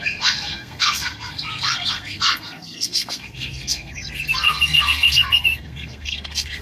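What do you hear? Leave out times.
Budgerigars and other small caged birds chirping and squawking in quick, overlapping calls.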